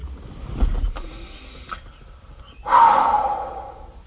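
A man lets out one long breathy sigh about three seconds in, fading over about a second, after a quiet stretch with a few faint clicks.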